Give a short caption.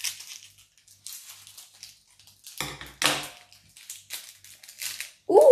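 Small foil blind bag crinkling and rustling as it is cut open with scissors and its contents pulled out.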